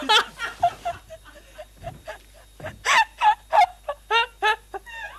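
A woman's wordless giggling in short high bursts, quieter at first and loudest about three to four seconds in.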